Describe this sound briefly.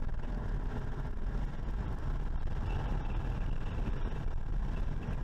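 Car being driven on a race track, heard from inside the cabin: continuous engine, tyre and wind noise with a heavy low rumble.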